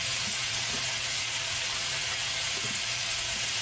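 Chicken pieces frying in oil in a cast iron skillet: a steady, quiet sizzle.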